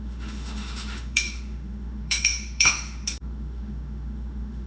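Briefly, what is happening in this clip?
A metal spoon scraping and clinking against a small bowl as sauce is spooned out over fish in foil: scattered short scrapes and taps, over a steady low hum.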